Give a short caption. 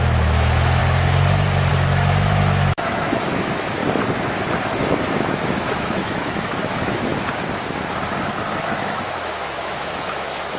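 A rooster crows briefly.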